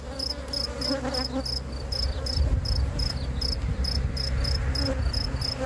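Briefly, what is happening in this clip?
Honeybees buzzing around an open hive while its wooden frames are handled.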